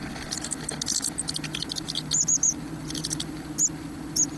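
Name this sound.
chickadee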